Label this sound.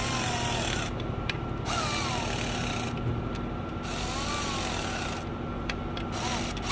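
machine hum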